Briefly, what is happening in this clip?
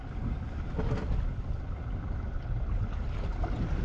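Wind buffeting the microphone over the wash of choppy sea water.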